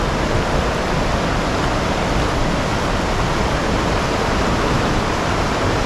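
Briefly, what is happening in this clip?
Steady rush of flowing water from the river and falls.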